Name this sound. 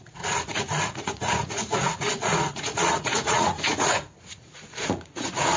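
marking gauge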